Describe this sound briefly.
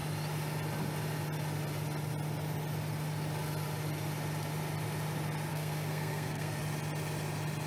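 Komatsu PC300LC-7L excavator's SAA6D114E 8.3-litre six-cylinder turbo diesel running at a steady speed.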